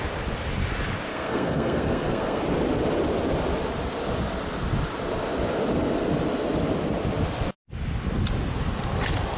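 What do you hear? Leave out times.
Wind buffeting the microphone over surf washing onto a beach, broken by two abrupt cuts.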